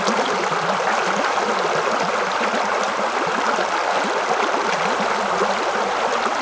Polenz valley, near Hohnstein, Deutschland - river Polenz water flow
Polenztal, river Polenz in its deep valley, sound of water flowing and gurgling
(Sony PCM D50)
Hohnstein, Germany, 20 September 2018, 11:35